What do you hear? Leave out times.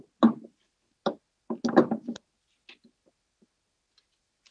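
Wooden knocks and clacks from the back of a large-format wooden view camera being handled, its framed back and plate holder lifted and fitted.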